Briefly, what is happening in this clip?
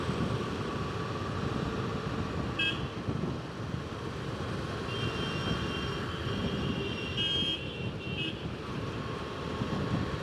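Steady road traffic noise with a dense rumble of passing vehicles, and a few short vehicle horn beeps.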